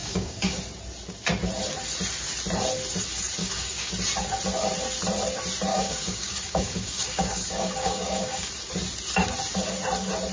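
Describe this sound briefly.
Egg-coated shrimp sizzling in a frying pan while a wooden spatula stirs and scrapes them around.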